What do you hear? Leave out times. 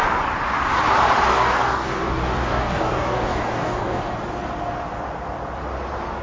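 Motorway traffic: cars and lorries passing in a steady stream, each one swelling and fading over a constant low rumble.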